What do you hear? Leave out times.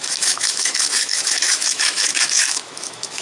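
Sandpaper on a hand-held sanding block rasping against a wooden bowl blank spinning on a wood lathe, in long passes with short lulls between them, over a faint lathe motor hum. The sanding is taking off torn, fuzzy wood fibres left on the turned surface.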